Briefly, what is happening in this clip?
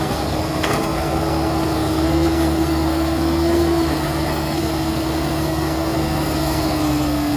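Heavy construction machine's diesel engine running. Its pitch rises and falls several times as the load comes and goes, with a few faint knocks.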